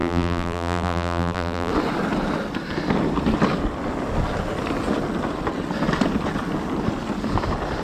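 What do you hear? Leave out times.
Wind rushing over the microphone of a mountain bike rider going downhill fast, with the tyres rolling over the trail and short rattles and knocks of the bike over bumps.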